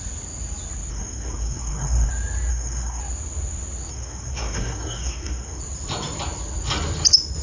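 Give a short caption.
Lovebirds in a wire cage.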